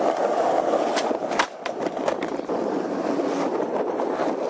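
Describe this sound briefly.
Skateboard wheels rolling steadily over rough concrete.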